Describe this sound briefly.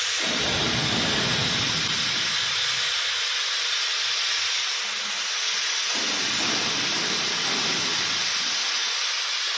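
Steady loud hiss of a vacuum frying machine running.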